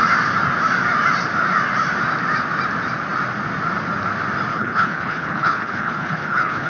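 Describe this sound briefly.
A large flock of crows cawing continuously, many overlapping calls at once.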